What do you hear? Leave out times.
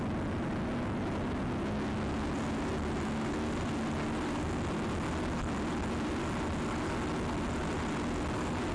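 Racing catamaran's engines running hard at around 90 to 100 mph, heard from on board as a loud, steady drone over rushing wind and water noise.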